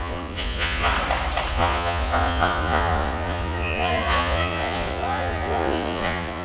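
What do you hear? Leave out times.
Badminton rally.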